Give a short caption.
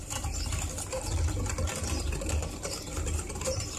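A utensil stirring flour-and-milk batter briskly in a glass bowl.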